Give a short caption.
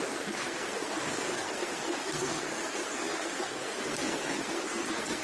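River running steadily: a constant rush of flowing water, with occasional faint clicks over it.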